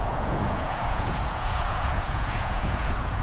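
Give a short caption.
Wind buffeting the microphone of a moving bicycle's camera, a constant low rumble.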